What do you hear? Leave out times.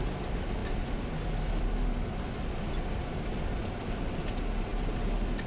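Inside a Toyota Coaster minibus moving slowly along a gravel road: a steady low engine drone with the rumble of tyres on gravel.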